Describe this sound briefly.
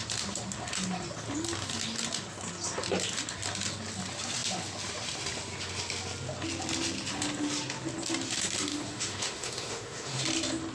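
Pork steak with potatoes and onions simmering in soy-sauce gravy in a wok, crackling and popping in irregular bursts.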